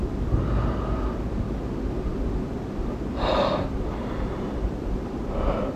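A woman taking short, sharp breaths through her nose and mouth: three of them, the loudest about three and a half seconds in, over a low steady background rumble.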